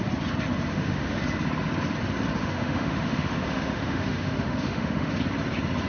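Steady low engine rumble of street traffic, with no distinct passes or breaks.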